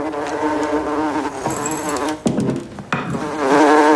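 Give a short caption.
Housefly buzzing in flight.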